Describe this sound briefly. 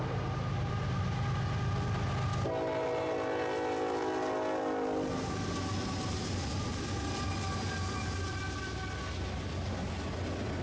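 Norfolk Southern freight locomotive sounding its horn as it passes.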